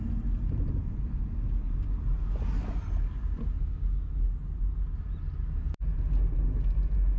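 Driving noise inside the cabin of a moving car: a steady low rumble of engine and road. The sound cuts out for an instant about five and a half seconds in.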